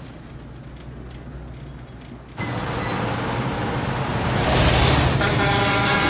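A faint low hum, then about two and a half seconds in a sudden switch to street traffic: a heavy truck and motorcycles running, with a loud hiss of noise around five seconds in. Near the end a steady sound of several held tones begins over the engines.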